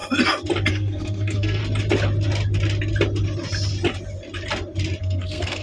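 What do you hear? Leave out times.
Car driving on a gravel dirt track, heard from inside the cabin: a steady low engine drone under the constant crackle of tyres on loose gravel and small interior rattles.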